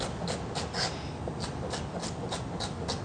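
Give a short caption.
Chef's knife slicing celery ribs on a plastic cutting board.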